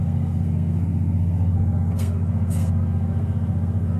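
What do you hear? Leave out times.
A fishing boat's diesel engine drones steadily at a constant speed, with a few sharp knocks from handling gear on deck.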